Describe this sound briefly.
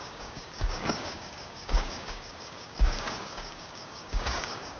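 Crickets chirping in a steady, rapid, even pulse.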